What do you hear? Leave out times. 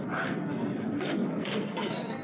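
Dover elevator doors sliding open with a steady rumble, mixed with scattered light knocks.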